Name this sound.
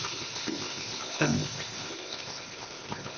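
frying oil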